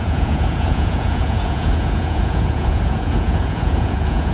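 A heavy crane tow truck's diesel engine idling steadily, a low rumble with no revving.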